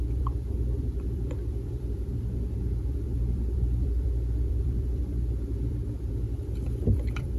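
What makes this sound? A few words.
coin slab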